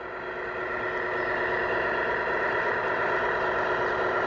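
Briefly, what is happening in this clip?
Radio-controlled model truck running with a steady, engine-like drone.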